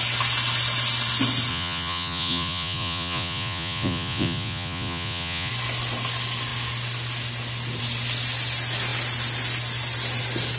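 Thin strips of raw beef sizzling in olive oil in a hot frying pan as they are laid in one at a time with tongs. There is a steady hiss that grows a little louder near the end, with a few faint clicks of the tongs.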